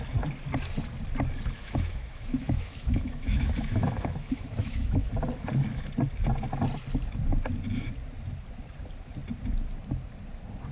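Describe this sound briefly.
Kayak being paddled.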